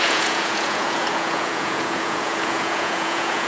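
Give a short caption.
Heavy diesel trucks running, with a few short air-brake hisses over the engine noise.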